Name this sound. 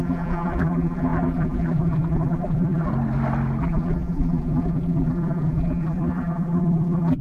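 jet ski engine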